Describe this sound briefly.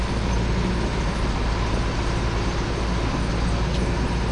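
Tractor engine running steadily under load as it drives a front-mounted snow plough blade through deep snow, with a faint steady whine above the engine.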